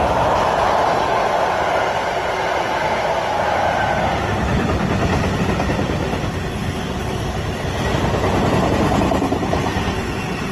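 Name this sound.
freight train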